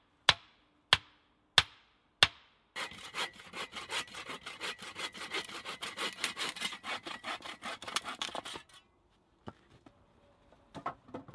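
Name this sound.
hand saw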